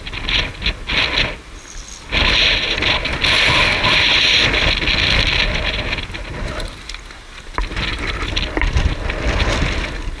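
Scraping and rubbing of hands and gear against rock and a steel via ferrata cable, loudest in a stretch from about two to five and a half seconds in, with a few short sharp clicks, two of them about seven and a half and eight and a half seconds in.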